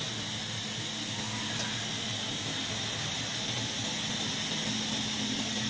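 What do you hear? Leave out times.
CNC oscillating-knife foam cutting machine with automatic conveyor feed running: a steady hiss over a constant low hum while the foam sheet is fed across the table.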